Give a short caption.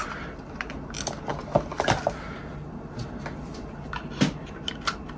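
Small plastic clicks and handling noises, scattered and faint, as the battery compartment of an AKG WMS40 Mini bodypack transmitter is worked open and an AA battery is fitted.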